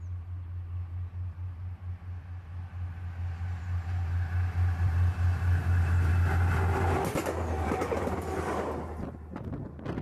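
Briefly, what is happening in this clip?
A train approaching along the track, its running sound growing steadily louder.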